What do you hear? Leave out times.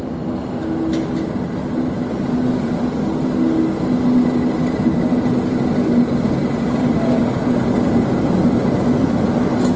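English Electric Class 37 diesel locomotive 37421 running through a station with a test train.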